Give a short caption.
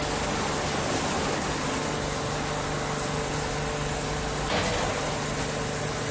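Wesumat Soft Wash rollover car wash running: spinning brushes swishing against a car over a steady motor hum and the rush of water.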